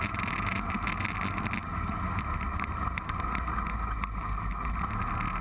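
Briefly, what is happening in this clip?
Four-wheeler (ATV) engine running steadily and loudly while riding along a dirt trail.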